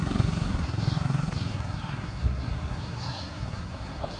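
A small engine running, loudest in the first two seconds and then fading, with a single knock midway and small birds chirping over it.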